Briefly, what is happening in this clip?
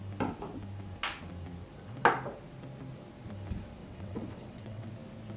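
Kitchen knife chopping onion on a wooden cutting board: five separate knocks of the blade against the board, irregularly spaced, the last two loudest.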